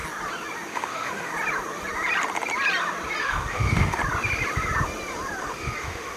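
Many birds calling at once, a steady chorus of overlapping chirping and honking calls. A low rumble joins in for about a second and a half near the middle.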